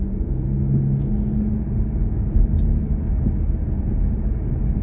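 Steady low road and tyre rumble heard inside the cabin of a BMW i4 M50 electric car driving along a street, with a low steady hum and no engine note.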